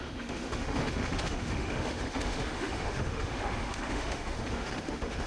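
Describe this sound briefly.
Mountain bike descending a dry, rocky trail, heard through a handlebar-mounted camera: the tyres crunch over dirt and sandstone, and the bike knocks and rattles often.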